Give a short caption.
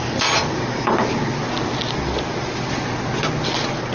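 Scattered clinks and knocks of lab bottles, a jar lid and glassware being handled on a bench.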